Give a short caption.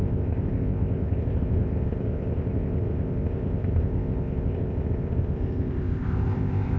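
Thiokol 1404 Imp snowcat's engine running steadily under way.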